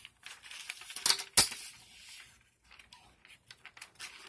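A sheet of lined paper rustling as it is handled and pressed against a wooden board. There are two sharp taps about a second in, the second the loudest, then softer rustling and small ticks.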